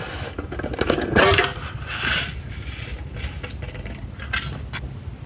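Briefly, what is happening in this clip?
Small plastic novelty containers being handled and opened, and loose sequins, glitter and foam confetti being shaken out onto slime. It comes as separate clicks, rattles and rustles with short pauses.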